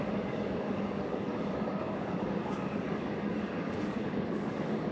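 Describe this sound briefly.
Double-stack intermodal freight train's cars rolling steadily past, steel wheels running on the rails.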